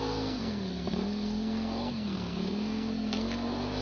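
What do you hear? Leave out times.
ATV engine running under riding load.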